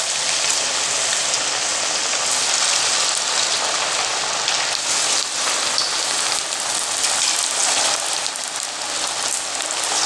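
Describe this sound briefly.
Rice flour vadas deep-frying in hot oil in a steel kadai: a steady crackling sizzle, thick with small pops.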